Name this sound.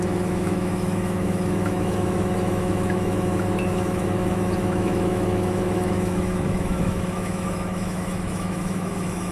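incubator fan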